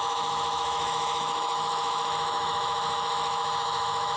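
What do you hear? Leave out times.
Milling machine running steadily while boring a hole in a metal plate, giving a constant machine hum with several held whining tones.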